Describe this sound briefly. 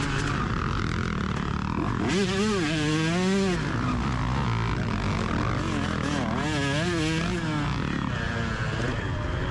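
Two-stroke motocross bike engine revving up and down again and again as the throttle is worked, with rushing wind noise on the helmet-mounted camera.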